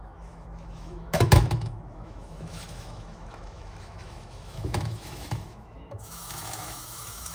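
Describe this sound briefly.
Kitchen tap running into a stainless steel sink while green onions are rinsed in a metal colander.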